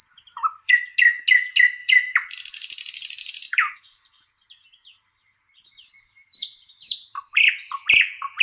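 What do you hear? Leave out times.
Thrush nightingale (sprosser) singing.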